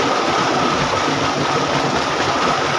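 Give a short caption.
Steady rushing of water flowing along a concrete irrigation canal, with a faint steady high tone underneath.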